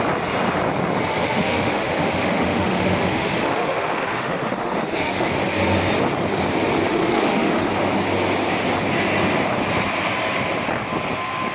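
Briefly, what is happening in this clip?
Electric commuter train running past on the near track.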